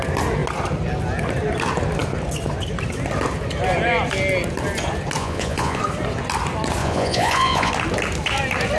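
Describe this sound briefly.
Voices talking with frequent, irregular sharp pops of pickleball paddles striking balls, over steady low background noise.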